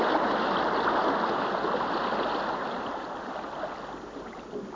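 Fast river water rushing through white-water rapids as a dense, steady hiss that fades gradually over the second half.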